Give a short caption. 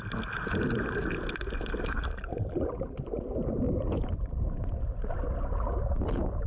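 Water rushing and gurgling around a camera held under water, heard muffled, with many scattered clicks and knocks.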